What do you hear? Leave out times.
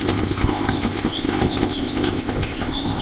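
Footsteps and small dogs' paws on a dry, leaf-littered woodland dirt path.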